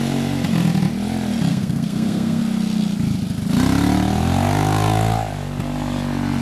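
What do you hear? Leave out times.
ATV engine running as the quad is ridden over dirt and grass, revving up and easing off several times.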